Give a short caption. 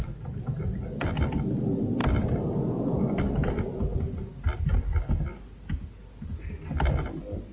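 Computer keyboard typing: irregular key clicks at an uneven pace, a few struck harder than the rest.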